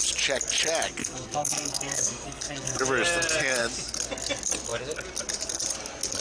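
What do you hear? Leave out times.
Poker chips clicking and clattering, handled and riffled in players' fingers, with many small clicks throughout. Low voices are heard a few times.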